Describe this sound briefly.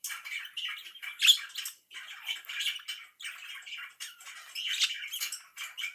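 Caged pet budgerigars chattering.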